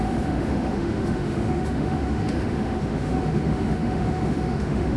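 Steady low rumble of distant machinery, with a faint steady hum over it and a few light ticks.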